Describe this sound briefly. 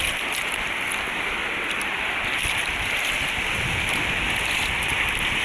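Shallow seawater sloshing and lapping in small waves, with a few small splashes and wind gusting on the microphone.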